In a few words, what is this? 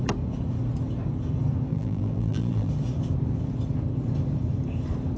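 sewing machine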